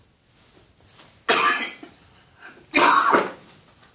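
A man coughing: two loud, abrupt coughs about a second and a half apart.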